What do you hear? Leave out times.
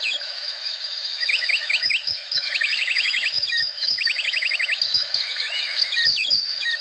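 Tropical rainforest chorus.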